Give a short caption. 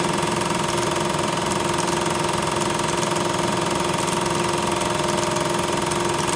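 A steady, unvarying machine hum over a loud hiss, with two constant tones running through it and no changes.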